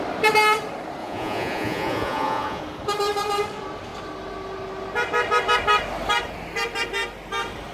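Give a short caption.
Truck horns sounding again and again as a convoy drives past.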